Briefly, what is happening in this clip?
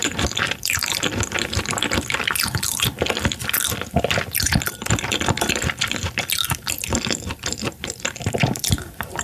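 Close-miked wet chewing and lip smacking of raw horse mackerel sashimi, a dense run of small moist clicks and squelches.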